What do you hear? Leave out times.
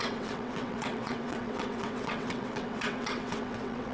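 Stainless steel sieve being tapped and shaken to sift flour.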